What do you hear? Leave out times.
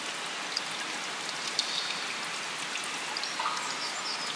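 Steady rain and dripping water, with scattered short high notes and a few brief lower tones sounding over the hiss.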